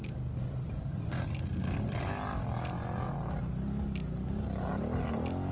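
ATV engines revving up and down as they drive through creek water, with water splashing and clattering against the machines.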